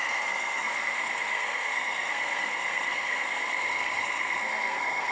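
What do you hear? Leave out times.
Radio-controlled tipper truck's electric drive motor and gearbox whining as it drives through sand.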